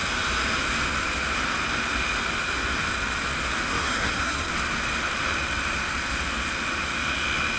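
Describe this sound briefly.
Wind rumbling over the microphone of a camera on a moving motorcycle, with the steady running of vintage motorcycle engines underneath at cruising speed.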